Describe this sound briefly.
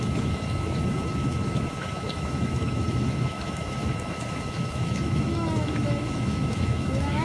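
GE dishwasher running a wash cycle, heard from beneath the machine: a steady low rumble of the pump and circulating water with a thin steady whine above it.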